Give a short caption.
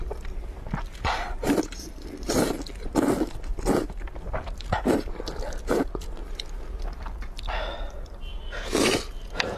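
Rice noodles slurped from spicy broth and chewed.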